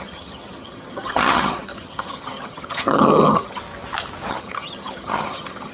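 A pig grunting twice, a short grunt about a second in and a louder one about three seconds in, as it roots at the ground with its snout.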